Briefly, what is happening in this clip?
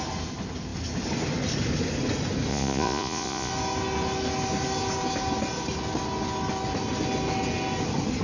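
Diesel locomotive horn sounding at close range.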